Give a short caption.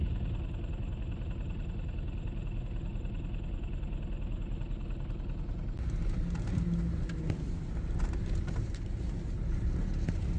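A vehicle engine running with a steady low rumble, as heard while driving.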